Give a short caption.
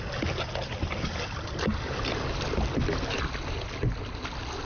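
Water splashing and lapping against the hull of an Oru Bay+ folding kayak as it is paddled, with irregular sharp splashes from the paddle strokes. A steady low wind rumble on the microphone runs underneath.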